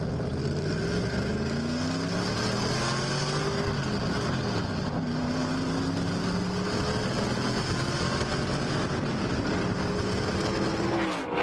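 Stock race car's V8 engine running hard on the track, its pitch climbing again and again as it pulls through the revs, over steady wind and road noise. Near the end the pitch sweeps quickly downward, like a car passing by.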